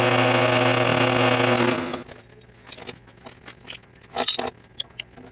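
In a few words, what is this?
milling machine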